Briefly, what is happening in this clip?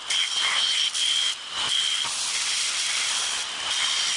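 Belt grinder grinding a steel sword blank: a steady hissing rasp with a high whine. It is broken by a few brief drops.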